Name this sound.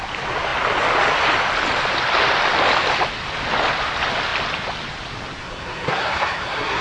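waves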